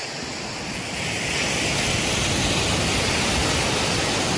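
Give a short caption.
Ocean surf breaking and washing up a sandy beach.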